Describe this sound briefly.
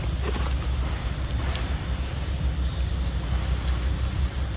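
Outdoor ambience: a steady low rumble and a steady high-pitched whine.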